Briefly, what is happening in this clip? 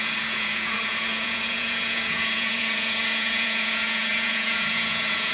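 Hydraulic power unit of a vertical baling press running.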